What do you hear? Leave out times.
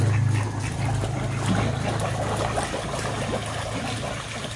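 A flock of domestic ducks quacking and dabbling in shallow muddy water, over a low steady hum.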